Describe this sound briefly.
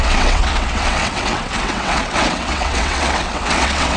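A big soap-soaked mesh loofah being squeezed and kneaded by hand in thick lather: continuous wet squelching of the suds with a steady fine crackle.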